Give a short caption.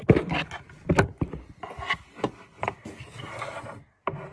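Close handling noise: rustling and rubbing with a run of sharp plastic knocks and clicks from the mallets and tray of a toy ice-breaking game being moved about.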